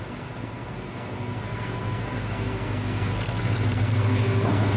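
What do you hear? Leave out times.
Class 59 diesel locomotive with its two-stroke EMD V16 engine hauling an aggregates freight train as it approaches and passes. The low engine hum grows steadily louder.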